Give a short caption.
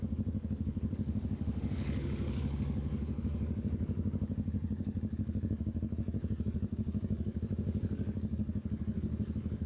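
Motorcycle engine running steadily while being ridden.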